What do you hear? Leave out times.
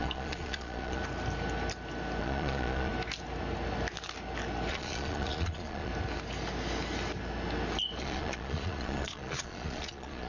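Close-miked chewing of a crunchy taco shell and crispy fried tripas: wet mouth sounds broken by frequent sharp crunches, over a steady low hum.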